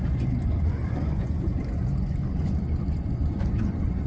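Boat motor running steadily during trolling, a low rumble, with water noise around the hull and a few faint clicks.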